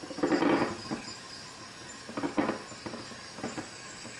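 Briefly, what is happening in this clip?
Leatherman Juice multitool's corkscrew being twisted into a wine bottle's cork, giving irregular small metal clicks and knocks as the tool is turned and shifted against the glass neck.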